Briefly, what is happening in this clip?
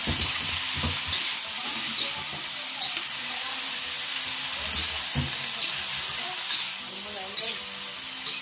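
Shredded palm heart sizzling in hot oil in a wok while it is stirred and tossed with a spatula, the spatula clicking and scraping against the pan.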